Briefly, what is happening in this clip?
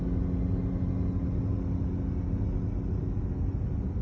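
Steady road and engine noise heard inside a car's cabin at highway speed, with a strong low rumble.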